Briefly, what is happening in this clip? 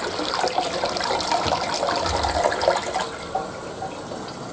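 Western-style flush toilet being flushed: a few faint clicks.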